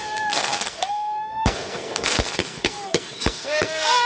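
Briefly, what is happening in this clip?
Fireworks going off: a quick string of sharp bangs, about a dozen, from bursting aerial shells.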